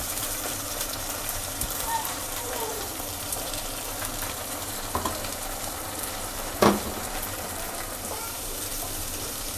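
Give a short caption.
Onion-and-capsicum gravy sizzling in a non-stick pan as it thickens with freshly added cornflour slurry, stirred with a wooden spatula. The spatula knocks against the pan now and then in short sharp clicks.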